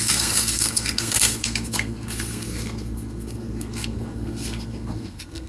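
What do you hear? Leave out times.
Paper gift bags with rope handles being handled.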